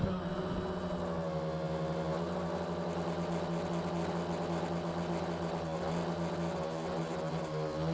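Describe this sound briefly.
Tricopter's three electric motors and propellers whining steadily, heard close up from the camera on the craft. The pitch rises and falls with throttle changes.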